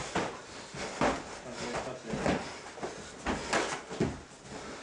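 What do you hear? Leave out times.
Gloved punches and kicks landing on bodies and gi in full-contact karate sparring.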